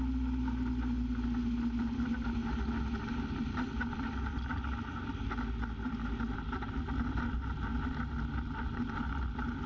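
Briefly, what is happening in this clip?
Motorcycle cruising at highway speed: a steady engine drone under a constant rush of wind and road noise.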